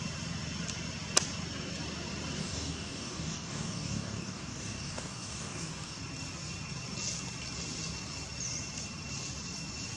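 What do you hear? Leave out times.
Steady outdoor background noise: a low engine-like rumble under two thin, steady high whines.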